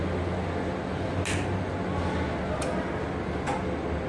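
MI-cable capacitor-discharge and TIG welding machine cycling through a stress test: a steady low hum with three sharp snaps, the loudest about one and a half seconds in and two fainter ones later.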